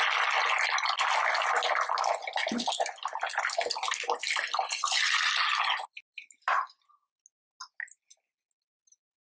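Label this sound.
frying egg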